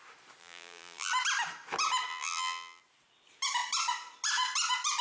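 Squeaker inside a plush dragon dog toy squeezed by hand over and over: two runs of quick, high squeaks, the first about a second in and the second near the end.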